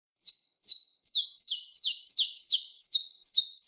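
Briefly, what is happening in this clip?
Saffron finch singing: fast, high-pitched chips and trills run together in repeated phrases.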